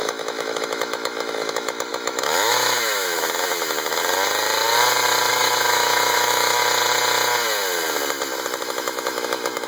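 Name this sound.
chainsaw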